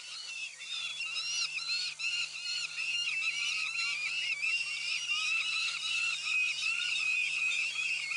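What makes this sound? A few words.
falcon chick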